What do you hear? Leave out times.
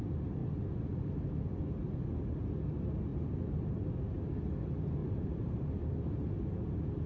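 Steady in-flight cabin noise of an Airbus A321-200 airliner: engine and airflow noise, deep and even, with a faint steady hum.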